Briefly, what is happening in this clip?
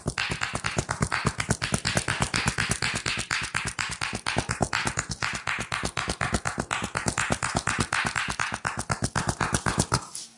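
Barber's hands tapping rapidly on a man's head in an Indian head massage.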